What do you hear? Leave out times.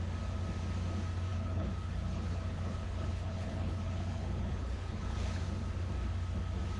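Sightseeing boat's engine running steadily: a deep, even drone with a faint steady whine above it.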